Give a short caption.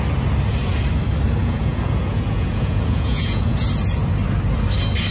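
CN intermodal freight train's double-stack well cars rolling past with a steady low rumble of wheels on rail.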